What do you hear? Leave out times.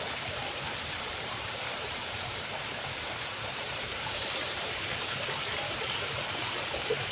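Small mountain stream splashing down over rocks in a steady rush.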